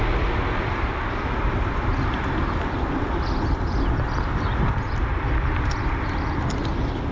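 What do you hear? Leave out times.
Riding noise from a high-power electric bike: steady wind buffeting on the microphone and road rumble.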